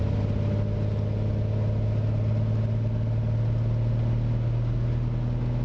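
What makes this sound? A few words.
aircraft engine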